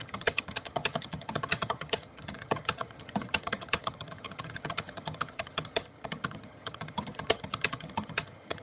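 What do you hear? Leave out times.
Fast, continuous typing on a computer keyboard.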